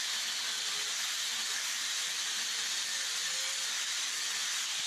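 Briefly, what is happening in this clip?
Handheld angle grinder grinding into steel frame tubing: it starts abruptly, runs at a steady high hiss under load.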